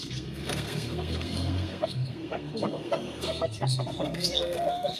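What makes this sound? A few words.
birds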